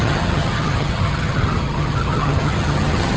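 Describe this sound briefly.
Wind buffeting an outdoor microphone: a steady rushing hiss with uneven low rumbling gusts.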